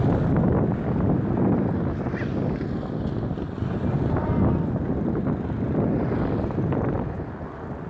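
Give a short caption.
Steady engine and road noise heard from inside a moving vehicle, with a loud rushing noise that swells and fades.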